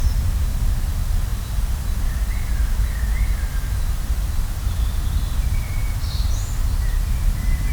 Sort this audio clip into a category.
Soundscapes > Nature